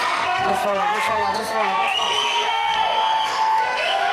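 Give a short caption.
A basketball being dribbled and bounced on a wooden gym floor during live play, with repeated knocks, shoes squeaking and voices calling across the hall.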